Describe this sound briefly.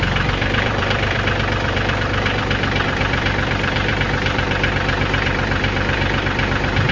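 Kioti DS3510 tractor's three-cylinder diesel engine running steadily.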